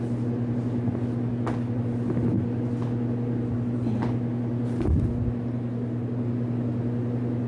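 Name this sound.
handling noise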